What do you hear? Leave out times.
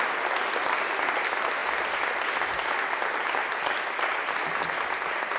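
Audience applauding steadily: many people clapping.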